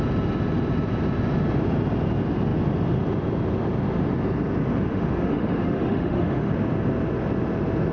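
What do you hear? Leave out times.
Tour helicopter's engine and rotor heard from inside the cabin in flight: a loud, steady drone with faint high whining tones over it.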